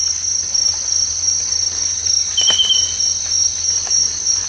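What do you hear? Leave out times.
Cicadas droning steadily with a fast pulsing.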